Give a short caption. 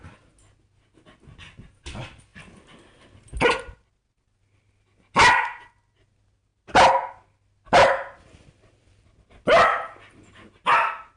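Pembroke Welsh corgi barking at a green laser spot.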